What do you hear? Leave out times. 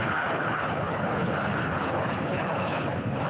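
Airbus A321 jet engines at takeoff thrust during the takeoff roll and climb-out.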